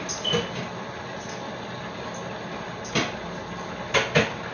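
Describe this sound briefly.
Scattered light knocks and clinks as things are handled at a kitchen sink while raw meat is cleaned.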